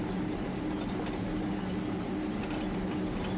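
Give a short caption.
Boeing 767-300 cabin noise while taxiing: a steady jet-engine drone with a low hum and the rumble of the airliner rolling over the taxiway, with a few faint rattles.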